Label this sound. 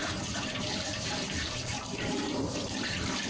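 water tap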